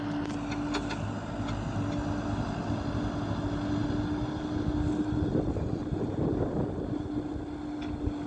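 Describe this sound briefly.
Hidromek 102B backhoe loader's diesel engine working under load.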